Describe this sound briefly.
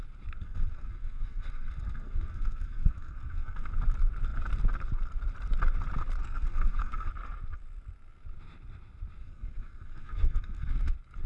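Mountain bike rolling fast down a rocky singletrack, heard from a camera on the bike or rider: wind buffeting the microphone, tyres crunching over gravel and stones, and the bike rattling with frequent sharp knocks as it hits rocks.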